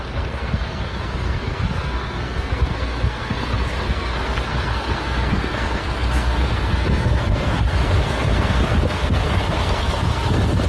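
Heavy diesel truck engine idling steadily. Wind gusts rumble on the microphone in the second half.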